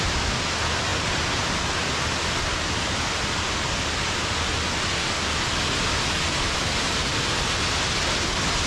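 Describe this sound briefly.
Steady wash of ocean surf breaking along the shore below, an even noise with a constant low rumble beneath it.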